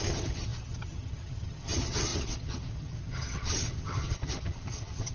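Rustling of sleeping bags and tent fabric in a few short bursts, with soft low bumps as someone shifts about.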